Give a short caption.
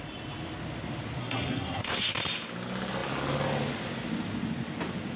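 Sharp knocks from off-camera workshop work over a steady background hum.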